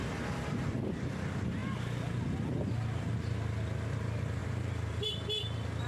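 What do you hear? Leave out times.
Motorcycle engine running steadily under road and wind noise on a ride.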